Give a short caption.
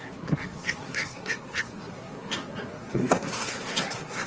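Mallard ducks quacking, many short calls scattered throughout, with a few dull thumps.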